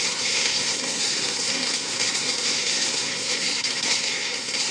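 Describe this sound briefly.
A steady ventilation hum.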